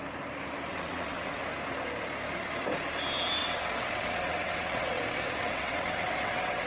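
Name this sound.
tractor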